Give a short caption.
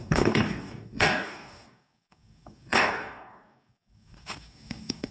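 Hand knocking and patting on a closed hard plastic carrying case: a run of knocks and clicks.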